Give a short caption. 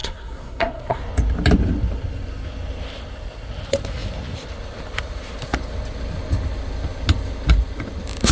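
Irregular knocks and clunks from handling on a truck's metal catwalk and its trailer air-line couplings, over a steady low hum.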